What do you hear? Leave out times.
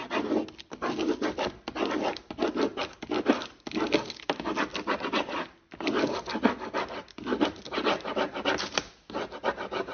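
A stick rubbed rapidly back and forth over a Prima rub-on transfer sheet, burnishing the design onto a painted fireplace screen. The strokes are scratchy and come in runs.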